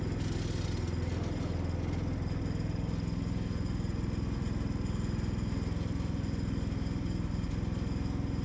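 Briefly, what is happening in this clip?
Woodland Mills portable bandsaw mill running on its small gas engine.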